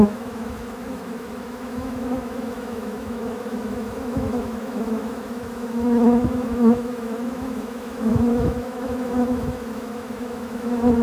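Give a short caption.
Many honey bees crowding a feeder, buzzing together in a dense, steady hum.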